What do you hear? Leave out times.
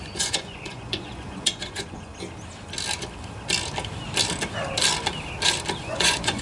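Socket ratchet clicking in quick runs as the muffler mounting bolts are turned in on a Briggs & Stratton OHV mower engine, into holes including one just repaired with a Helicoil thread insert.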